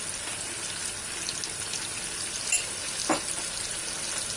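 Frozen tomato slices frying in melted butter in a pan on high heat: a faint, steady sizzle, with two sharp pops a little past halfway.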